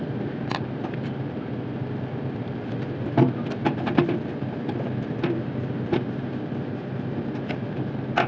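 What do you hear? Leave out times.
A steady low mechanical hum runs under scattered sharp clicks and knocks of hands and tools handling the wiring of an outdoor air-conditioner unit.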